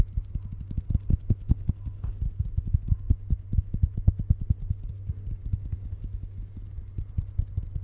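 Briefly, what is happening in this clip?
Hands fluttering and waving right at a Blue Yeti microphone, making rapid, irregular soft low thumps as the air they push hits the capsule, over a steady low hum.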